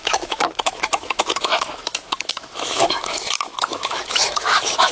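Close-up eating of cooked crab: rapid, irregular cracks and clicks of crab shell being bitten and pulled apart, with wet chewing and sucking between them.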